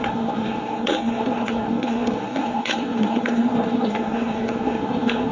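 Chewing and biting into a fried chicken sandwich: soft squishy mouth sounds with sharp wet clicks, a few louder than the rest, over a steady faint background hum.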